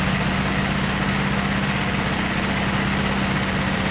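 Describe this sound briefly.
A vacuum cleaner running steadily, pulling air through a LEGO radial six-cylinder vacuum engine whose plastic pistons and flywheel keep spinning.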